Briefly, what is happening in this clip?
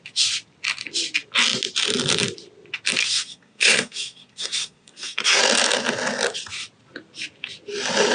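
Posca paint marker nib rubbing across watercolour paper in short, irregular strokes with brief pauses between them, drawing leaf outlines.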